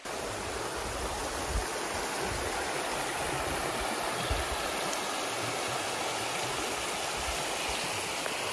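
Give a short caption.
Footsteps on a forest trail, irregular thuds and crunches on dirt and leaves.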